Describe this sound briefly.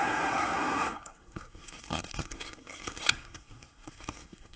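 Electric balloon inflator running: a short burst.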